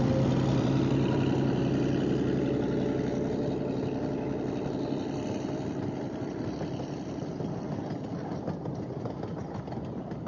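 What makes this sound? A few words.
train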